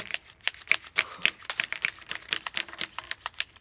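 Laser-cut birch plywood pump-action rubber band gun being worked, its ratcheting release mechanism clicking in a rapid, even run of about seven clicks a second that stops just before the end.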